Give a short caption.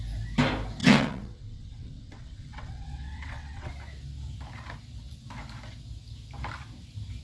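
Metal spoon clinking and scraping against a plastic bowl while stirring.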